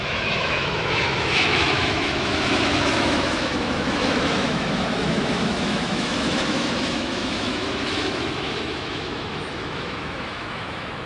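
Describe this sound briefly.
Boeing 787-9 airliner on landing approach passing low overhead, its Rolls-Royce Trent 1000 turbofans whining.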